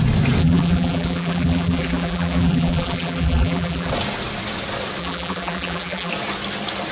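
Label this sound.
thunderstorm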